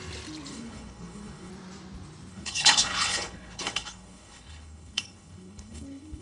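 Glass and utensils clinking against a clay tangia pot while ingredients are added: a sharp clink at the start, a louder rattling clatter about three seconds in, and a single tick a couple of seconds later.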